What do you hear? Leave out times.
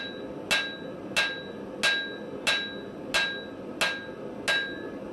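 Hand hammer striking red-hot cable Damascus steel on an anvil, drawing the bar out in length.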